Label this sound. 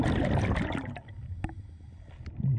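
scuba bubbles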